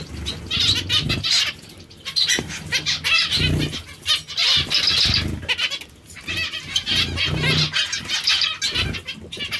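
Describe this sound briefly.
Zebra finches bathing at a metal water bowl: wing-flapping and splashing thumps come again and again over a continuous chatter of many short chirping calls.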